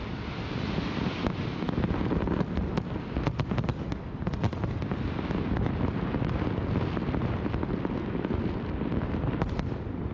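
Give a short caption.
Large aerial fireworks display going off in a dense, continuous barrage of shell bursts: a constant low rumble of bangs with many sharp cracks, and short stretches of hissing crackle.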